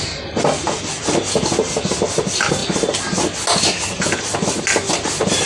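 Rice-flour dough pressed and rolled out with a rolling pin on a flour-dusted steel plate: dry rubbing and scraping, with a few sharp clicks of the pin against the plate.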